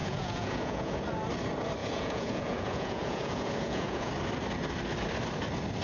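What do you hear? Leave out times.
A long freight train of tank wagons rolling past at close range: a steady, unbroken rumble of steel wheels on the rails.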